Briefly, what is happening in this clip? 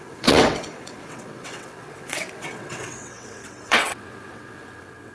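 A few sharp clinks of a metal spoon against a small glass bowl as a sauce is stirred.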